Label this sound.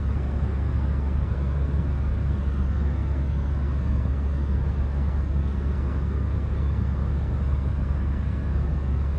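background noise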